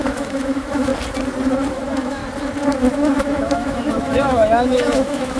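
A dense mass of honeybees buzzing around an opened hive: a loud, steady hum whose pitch wavers. The colony is disturbed by the frames being lifted out and is stinging the beekeepers.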